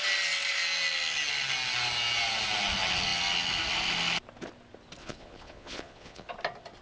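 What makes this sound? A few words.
angle grinder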